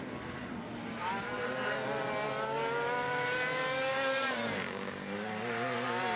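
Racing go-kart engines, a dual-reed two-stroke and a Wankel rotary, running hard at high revs. Their pitch climbs steadily for about three seconds, drops sharply about four and a half seconds in, then holds lower with a wavering note.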